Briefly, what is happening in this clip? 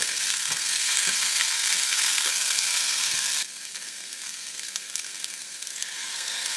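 A knife cuts tempeh on a cutting board with a string of sharp taps.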